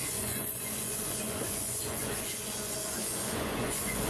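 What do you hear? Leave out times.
Intermodal freight cars carrying highway trailers rolling past close by: a steady, loud rolling noise of steel wheels on the rails.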